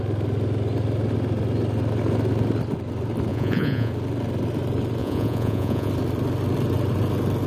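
A motorcycle engine running steadily at low speed while riding slowly, a constant low hum with rushing noise over it. A brief higher sound comes about three and a half seconds in.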